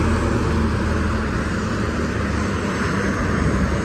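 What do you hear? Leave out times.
Sikorsky S-76 helicopter running on the pad after landing.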